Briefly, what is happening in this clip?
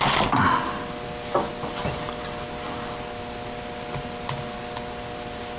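Workbench handling sounds while stripping the outer jacket off a black 12-3 power cord.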